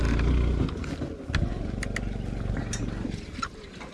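Motorcycle engine running with a steady low note, dropping back to a quieter, uneven low rumble about a second in. A few sharp clicks follow.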